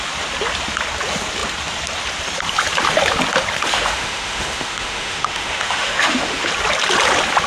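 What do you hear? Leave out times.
Shallow creek water rushing steadily over a riffle, with scattered small splashes and ticks.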